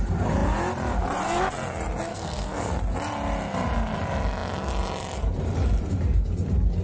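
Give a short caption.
Vehicle engine revving hard, its pitch climbing and dropping several times.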